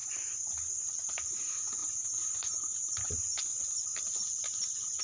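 Steady high-pitched drone of insects in the mangrove forest, with a few faint footfalls on the dirt path.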